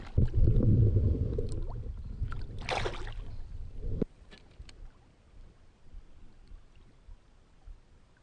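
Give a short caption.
Water splashing and sloshing close to the microphone as a small smallmouth bass is let go into the creek.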